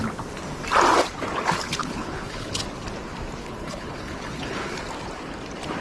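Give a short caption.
Shallow seawater lapping and sloshing among rocks.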